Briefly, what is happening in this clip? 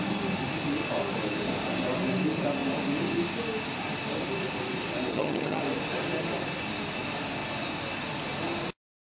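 Steady jet-engine whine and rush, the played-back engine sound of the model airport's airliners, with a murmur of visitors' voices underneath.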